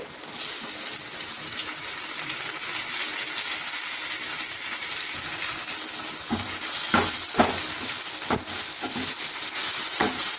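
Chopped tomatoes sizzling in hot oil with onions and curry leaves in a stainless steel kadai, a steady frying hiss that grows louder in the second half. A wooden spatula stirs them, knocking against the pan several times near the end.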